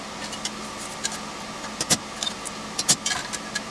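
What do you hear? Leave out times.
Metal parts and tools clicking and clattering on a workbench.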